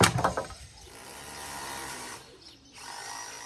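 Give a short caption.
Wooden planks knocking together several times as they are lifted and handled.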